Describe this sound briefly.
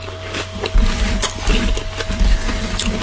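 Mouthfuls of matcha-powdered shaved ice being crunched and chewed close to the microphone, with many sharp crackling crunches, and a metal spoon digging into the ice. A faint steady hum runs underneath.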